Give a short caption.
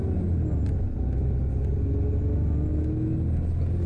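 Cummins ISB 6.7 straight-six diesel of an Alexander Dennis Enviro400 double-decker bus pulling hard.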